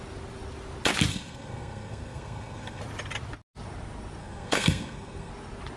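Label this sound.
air rifle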